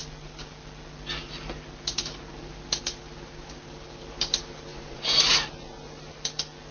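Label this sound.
mouse click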